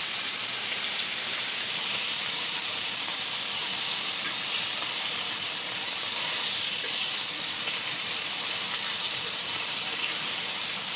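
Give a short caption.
Skin-on chicken steaks frying in a little hot oil in a wok: a steady sizzle.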